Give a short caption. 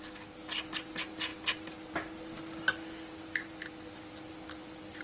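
Scattered light metallic clicks and taps as steel nuts are fitted by hand onto the camshaft bearing-cap studs of a VAZ 2111 eight-valve cylinder head.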